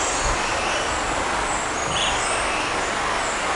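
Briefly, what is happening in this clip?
Outdoor nature ambience.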